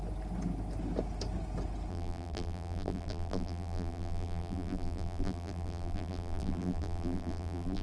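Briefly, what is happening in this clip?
Toy washing machine running its wash cycle, faint: a small motor hums steadily with a slight waver, and scattered light ticks and clicks come irregularly throughout.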